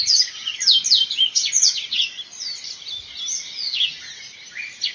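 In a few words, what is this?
birds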